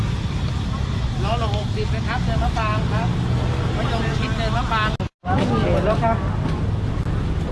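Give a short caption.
Night street-market ambience: several people talking at the stalls over a steady low rumble.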